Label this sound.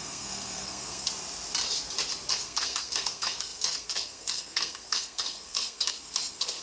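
wok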